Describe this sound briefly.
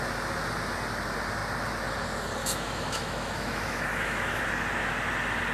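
Volvo tracked excavator's diesel engine and hydraulics running steadily as its demolition grab works the timber wreckage.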